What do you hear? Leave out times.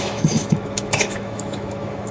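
Touch-tone keypad beeps from a Vivo Y15A smartphone's dialer.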